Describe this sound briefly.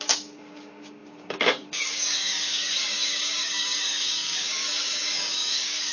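Circular track saw running along a guide rail, ripping a Korean mahogany (chamjuk) slab.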